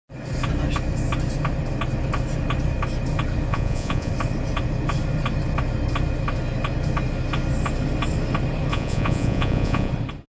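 Car indicator relay clicking steadily inside the cabin, about three clicks a second, over the low, steady sound of the car's idling engine.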